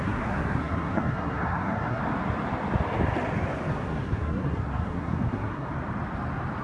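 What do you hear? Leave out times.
Steady hum of road traffic.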